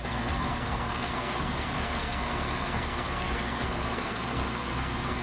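Tractor engine running steadily under load while its rear-mounted rotary weeder and bund former churns through the soil; the sound grows fuller about a third of half a second in.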